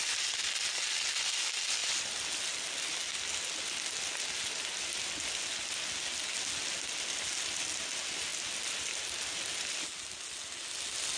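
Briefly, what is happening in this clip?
Shrimp sizzling on a flat stone slab heated over a wood fire.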